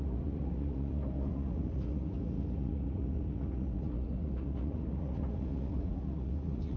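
Takeuchi TB2150 excavator's diesel engine running steadily at working speed, a low even hum with a few faint clicks over it.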